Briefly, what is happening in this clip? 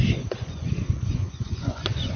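Wind gusting on the microphone in swells of low rumble, over a steady high insect buzz, with scattered sharp clicks and short chirps.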